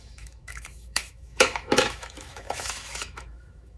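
Molotow Blackliner fineliner pens being handled: sharp clicks and knocks about a second in as a pen is put down on the wooden desk, then rustling with small clicks as the next pen is drawn from its pack.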